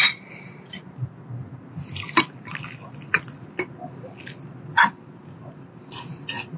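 Metal fork clinking and scraping against a small cooking pot and a ceramic bowl as ramen noodles and broth are pushed out of the pot into the bowl. A short noisy scrape opens the sound, followed by scattered clinks, the sharpest about four and a half seconds in.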